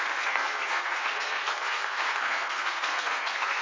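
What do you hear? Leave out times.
A classroom full of students applauding, many hands clapping in a dense, steady patter.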